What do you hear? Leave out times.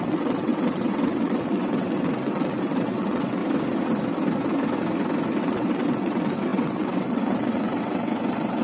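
Tractor's diesel engine running steadily while the tractor drives along in gear, heard from the driver's seat: an even, fast clatter with no change in speed.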